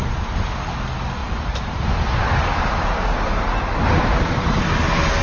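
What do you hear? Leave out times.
Steady low rumble of motor vehicles.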